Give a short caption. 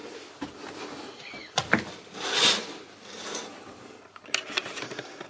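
Irregular knocks, clicks and rustling from someone moving through a small wood-panelled cabin with a handheld camera.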